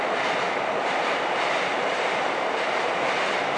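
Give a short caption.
Budd R32 subway train accelerating in a tunnel.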